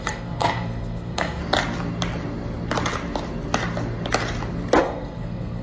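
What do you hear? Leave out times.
Metal spoon stirring and scooping thick açaí mixed with tapioca flour in a plastic tub: repeated scrapes and clicks against the container.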